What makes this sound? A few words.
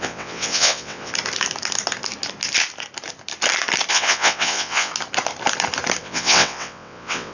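foil wrapper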